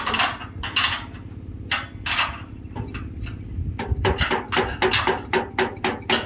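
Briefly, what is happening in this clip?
Irregular sharp metal clicks and clinks.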